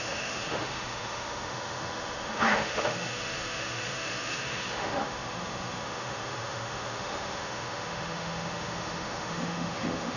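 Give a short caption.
Electric pet clippers running with a steady hum as they work through a cat's matted fur, with a few brief louder rasps along the way.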